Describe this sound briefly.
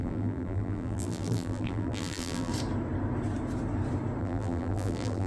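Soft rustles and light taps as sliced phyllo-pastry rolls are set down one at a time on baking paper in a baking tray, a few separate handling noises over a low steady hum.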